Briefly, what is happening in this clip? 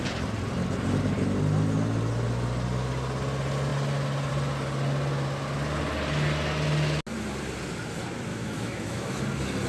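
Motor vehicle engines running.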